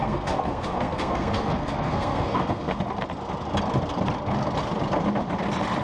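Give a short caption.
Amusement-park ride train running along its rails with a steady rattle and clatter.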